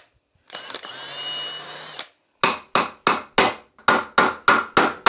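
A cordless drill runs for about a second and a half, boring a pilot hole in a pine board. A claw hammer then drives a finishing nail into the pine with about ten quick blows, roughly three a second.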